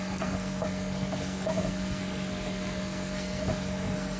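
Scattered light clicks and knocks from a hand-cranked broom-making press, its screw turned to tighten the broom head in the clamp, over a steady background hum.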